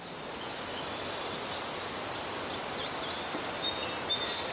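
Countryside ambience fading in: a steady high insect drone over a soft noise bed, with a few faint bird chirps after the middle.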